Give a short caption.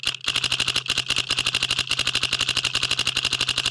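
Paintball marker firing rapid strings of shots.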